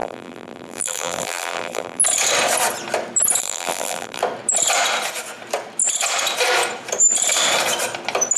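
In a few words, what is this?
recoil starter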